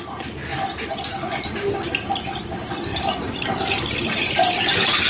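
Chicken stock poured from a glass jug into a wide frying pan, splashing steadily as the pan fills, a little louder and brighter in the second half.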